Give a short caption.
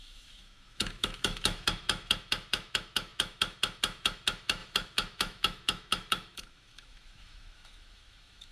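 Hammer blows on a red-hot steel knife blank: a few single strikes.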